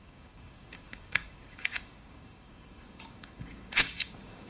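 EME279TD laptop floppy drive being ejected by hand: several small mechanical clicks, then a louder snap about three and a half seconds in as the eject mechanism releases the disk.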